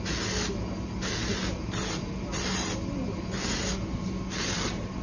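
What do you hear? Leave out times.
Aerosol can of dry shampoo sprayed into the hair in short hissing bursts, about eight of them with brief pauses between.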